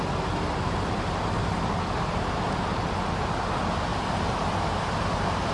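Steady vehicle and traffic noise: an even hiss with a low engine hum underneath, unchanging throughout.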